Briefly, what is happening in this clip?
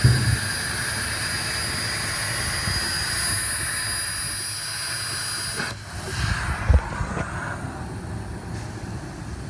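CNC plasma cutter torch cutting through steel plate: a steady loud hiss with a thin high whine.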